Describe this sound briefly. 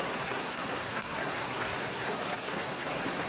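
Battered chicken pieces deep-frying in hot oil: a steady sizzling hiss of bubbling oil, with a few sharp ticks.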